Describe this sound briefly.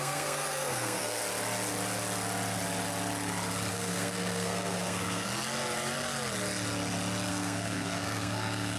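Lifted mud trucks' engines running hard through a mud pit, one truck after another. The engine note holds steady for long stretches.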